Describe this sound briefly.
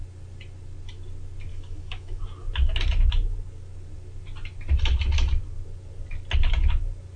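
Typing on a computer keyboard: irregular clusters of key clicks, with dull low thumps under some keystrokes and a steady low hum underneath.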